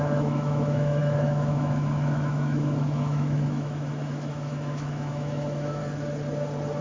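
Steady low motor hum with a fainter higher tone above it, easing slightly about three and a half seconds in.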